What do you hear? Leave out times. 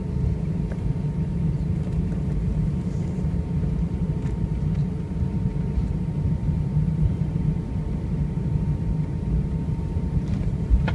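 Cabin noise of an Airbus A320 taxiing on idling engines: a steady rumble with a steady hum on top.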